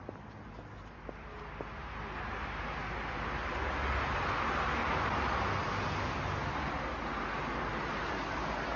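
Road traffic noise: a vehicle passing, its rushing sound building up over a couple of seconds and staying loud, with a few light ticks about twice a second at the start.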